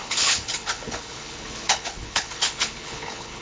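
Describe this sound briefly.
A metal fork and spoon scrape and clink against a large frying pan as stir-fried ramen noodles are tossed, in short irregular clusters of taps and scrapes. A faint sizzle of frying runs underneath.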